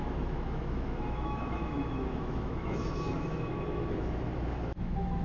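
Yui Rail monorail train standing at a station platform with its doors open: a steady rumble of train and station noise as passengers board, with a few faint steady tones in the middle. The sound cuts off abruptly about four and a half seconds in and gives way to a steadier sound with a low hum.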